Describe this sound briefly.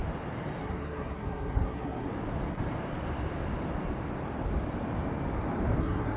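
Jet airliner engines at takeoff thrust.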